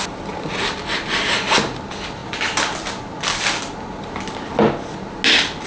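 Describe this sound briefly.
Crinkling and rustling of paper stuffing and plastic wrapping pulled out of a new handbag and off its strap, with scattered sharp clicks and taps of handling.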